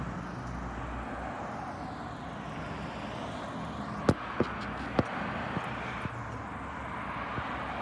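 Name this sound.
traffic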